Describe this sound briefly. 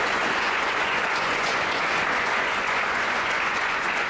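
Audience applauding steadily for a graduate.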